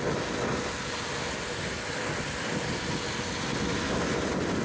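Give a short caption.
Car on the move.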